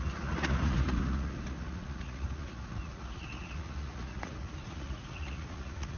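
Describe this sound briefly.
Steady low outdoor rumble, with scattered light clicks and taps as a screwdriver and e-bike parts are handled.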